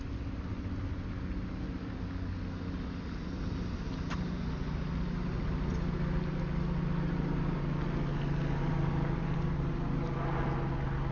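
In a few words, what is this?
engine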